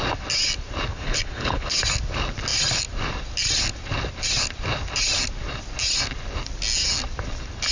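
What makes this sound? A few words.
fly reel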